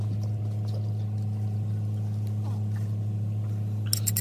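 A steady low hum, like a motor running, with a quick run of sharp clicks starting near the end.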